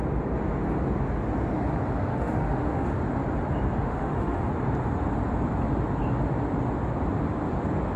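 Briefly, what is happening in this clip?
Steady rumble of distant road traffic, an even noise with no breaks.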